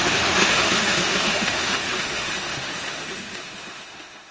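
Steady wash of sea surf breaking on a beach, fading out gradually over the last few seconds.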